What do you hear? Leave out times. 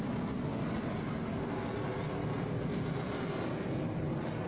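Jet aircraft engine noise, loud and steady, from a jet flying an air-show climb overhead.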